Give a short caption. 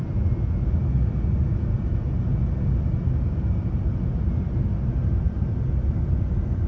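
Cabin noise inside a Boeing 787-10 airliner on approach to landing: a steady low rumble of engines and airflow.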